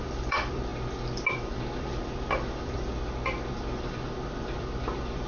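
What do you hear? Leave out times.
Wooden spoon knocking against a stainless steel mixing bowl while scraping pasta out of it.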